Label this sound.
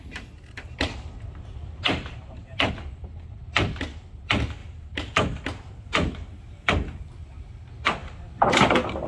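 hammer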